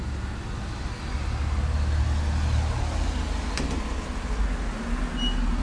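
DEVE hydraulic elevator running, a steady low hum and rumble from its pump and moving car, with a single sharp click about four seconds in.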